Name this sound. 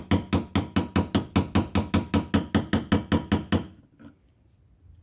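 hammer tapping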